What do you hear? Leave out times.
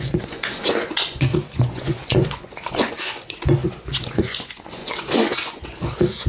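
Close-up wet eating sounds from two people.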